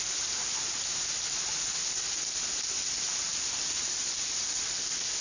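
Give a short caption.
Steady rain from a hurricane's outer feeder band falling on asphalt, grass and trees, an even hiss with a few sharp ticks of close drops here and there.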